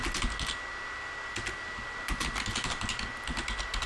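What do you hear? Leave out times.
Typing on a computer keyboard.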